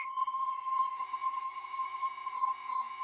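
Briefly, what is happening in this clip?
NOAA Weather Radio receiver sounding an alert.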